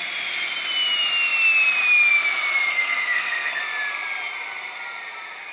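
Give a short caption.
Tiernay TT10 gas turbine engine spooling down.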